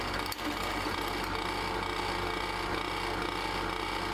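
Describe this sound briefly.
Drill press running.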